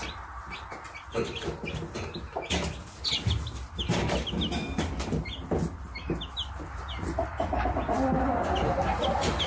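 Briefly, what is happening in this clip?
Young chicks peeping in rapid high chirps, with a hen's lower clucking in two long stretches and scattered small clicks of pecking and scratching.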